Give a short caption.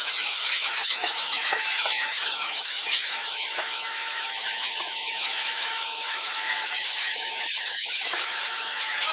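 A steady hiss, with a few faint clicks now and then.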